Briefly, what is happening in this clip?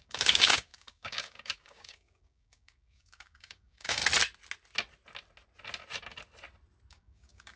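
A deck of oracle cards being shuffled by hand.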